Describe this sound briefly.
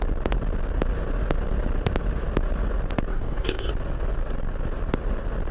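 Wind buffeting and crackling on the rider's microphone over a Bajaj Dominar 400 motorcycle's single-cylinder engine running steadily on the move.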